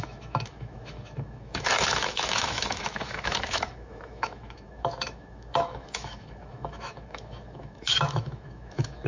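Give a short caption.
A plastic bag of chicken bites crinkling in three long bursts as a hand reaches into it, with light clicks and knocks of the breaded chicken pieces being set down into a metal baking pan.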